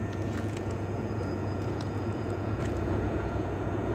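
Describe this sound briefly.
Class 66 diesel locomotive approaching, its two-stroke V12 diesel engine a low, steady drone that slowly grows louder.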